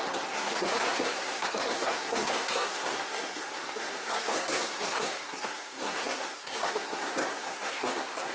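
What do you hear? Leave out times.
Hailstorm.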